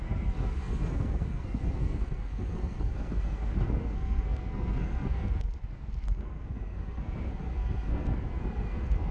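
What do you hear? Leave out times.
Heavy, steady wind noise buffeting the microphone of a camera on a road bike riding fast in a race pack, strongest at the low end.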